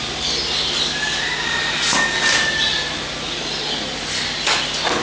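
Pages of a paper book rustling as it is leafed through, a few soft strokes in a quiet room. A faint, thin, high steady tone sounds for about two seconds in the first half.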